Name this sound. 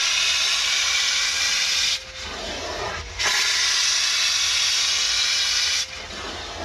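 steam cleaner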